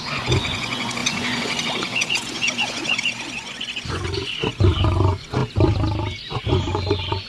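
Lioness growling, deep and rough, in short bursts near the start and again in a run through the second half, with frogs trilling in the background.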